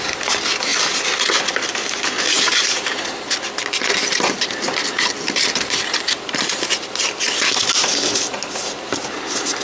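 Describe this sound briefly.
A sheet of paper being folded and creased by hand: on-and-off rustling with short, sharp crackles as the flaps are pressed and shaped, loudest in a few clusters of crinkling.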